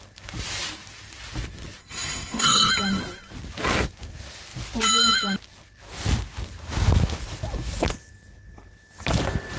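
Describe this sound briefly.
Plastic drinking straw knocking and scraping against a Frooti juice box carton and a plate as it is nudged by mouth toward the straw hole, with scattered clicks and knocks.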